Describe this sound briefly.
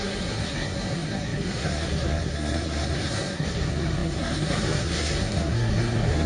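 Steady hiss of a gas-welding torch flame working on a steel diesel tank.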